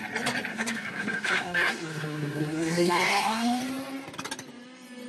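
Two drag-racing cars launching off the start line, their engines revving hard and rising in pitch as they accelerate, then fading as they pull away down the strip.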